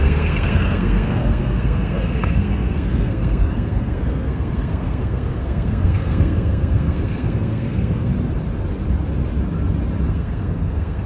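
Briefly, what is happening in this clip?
Busy city street traffic.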